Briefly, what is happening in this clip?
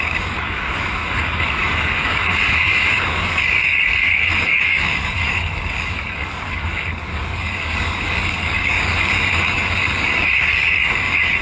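Airflow rushing over the camera microphone of a paraglider in flight.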